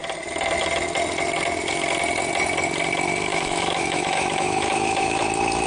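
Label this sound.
steam engine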